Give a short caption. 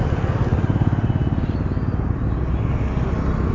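Traffic on a city street, with a motorcycle engine running close by in a steady, fast pulsing rumble.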